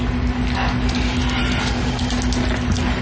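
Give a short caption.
Three-week-old Rottweiler puppy lapping and chewing soft kibble mush from a stainless-steel feeding pan: many small wet clicks and smacks, over a steady low hum.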